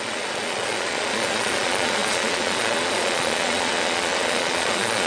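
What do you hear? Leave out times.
Chipping hammer knocking slag off a freshly laid stick-electrode weld on steel plate.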